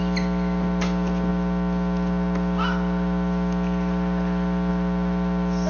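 Steady electrical mains hum with a ladder of overtones, with a few faint short clicks and squeaks over it.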